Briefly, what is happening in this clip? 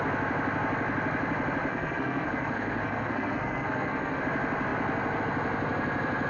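Diesel engine of a mobile rice mill running steadily under load, with a fast even pulse and a steady whine from the milling machinery.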